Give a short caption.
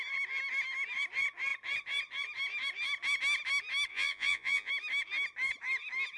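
Peregrine (shaheen) falcon calling.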